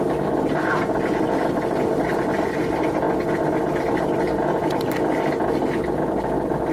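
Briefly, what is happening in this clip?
Whirlpool front-loading washing machine on its drain cycle.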